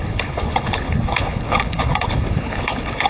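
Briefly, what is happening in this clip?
Mountain bike rattling and clicking over a rocky trail: sharp, irregular clicks coming in clusters.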